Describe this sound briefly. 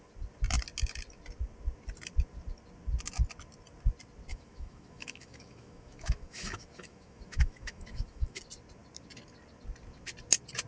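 A plastic landline phone housing and its circuit boards being handled by hand: irregular clicks, taps and light knocks of hard plastic as the keypad board is lifted out of the base.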